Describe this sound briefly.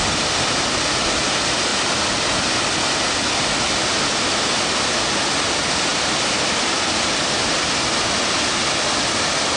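A tiered waterfall with a 100 m drop, making a steady, even rush of falling water.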